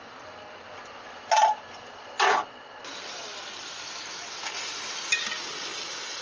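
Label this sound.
serving spoon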